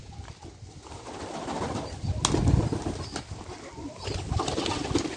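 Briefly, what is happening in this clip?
Domestic pigeons cooing in swells, with a few wing flaps and short clicks.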